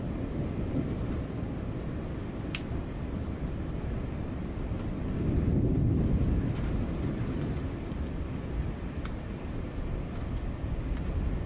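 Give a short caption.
Thunderstorm.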